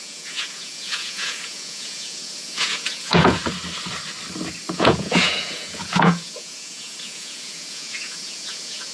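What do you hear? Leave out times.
Bench work on a motorcycle brake caliper: clicks and knocks of parts being handled.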